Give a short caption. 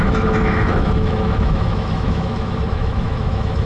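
SkyTrak telehandler's diesel engine idling steadily.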